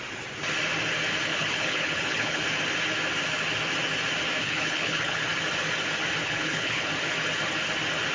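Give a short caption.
Tata Hitachi excavator working with its hydraulic rock breaker against rock.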